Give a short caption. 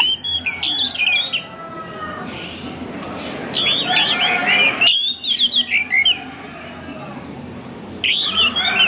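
Orange-headed thrush singing.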